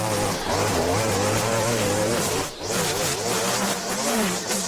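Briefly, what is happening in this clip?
Two-stroke gas string trimmer running near full throttle while cutting grass and weeds. Its engine pitch wavers under the load of the line, and it drops off briefly several times as the throttle is let off.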